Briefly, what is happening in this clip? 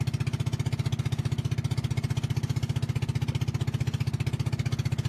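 Boat engine running steadily, a loud, fast, even chugging.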